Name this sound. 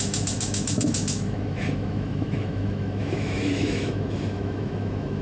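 gas stove igniter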